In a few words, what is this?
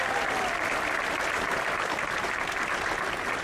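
audience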